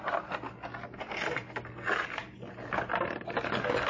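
Handling noise as a compact phone tripod is lifted out of its moulded packaging tray: irregular crinkling and creaking of the tray with small clicks and knocks.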